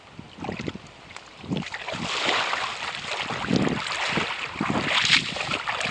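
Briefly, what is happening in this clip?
Shallow lake water splashing and sloshing around a wader's legs with each step through the shallows, in a run of irregular strides that grows busier toward the bank.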